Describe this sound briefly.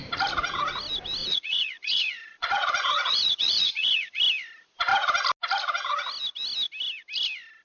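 Bird calls.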